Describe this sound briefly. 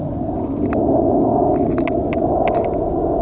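Wind rumbling on an outdoor microphone, with a run of small clicks and rustles from the camera and clothing being moved; no shot is fired.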